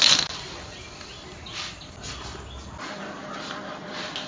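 A brief, loud plastic rustle about a quarter second in as a length of corrugated flexible PVC conduit is picked up and handled, followed by a few faint handling ticks.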